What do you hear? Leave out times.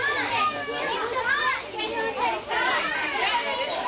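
Many children's voices chattering and shouting over one another without pause, a steady din of kids at play in a room.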